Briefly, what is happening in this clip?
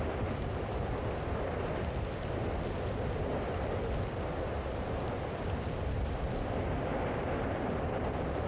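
Steady low rumble of an erupting volcano, an even roar without distinct bangs or pitched tones.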